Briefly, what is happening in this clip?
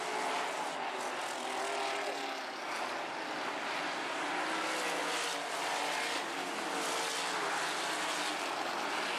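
Several RaceSaver 305 sprint cars' V8 engines racing at once, their pitch rising and falling over and over as they accelerate and lift past.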